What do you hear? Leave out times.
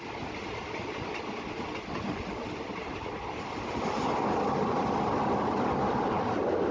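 Passenger train coach running along the track, a steady low rumble of wheels and carriage.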